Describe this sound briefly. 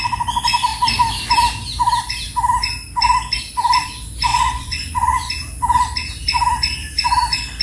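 A bird repeating one clear note over and over.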